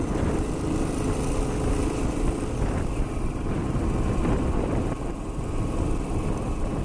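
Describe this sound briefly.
A motorcycle engine runs at a steady road speed under dense road and wind rumble, heard from the moving bike.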